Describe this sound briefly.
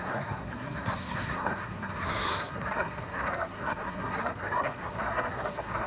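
A flock of brant geese calling: many short calls overlap into a steady, continuous chatter.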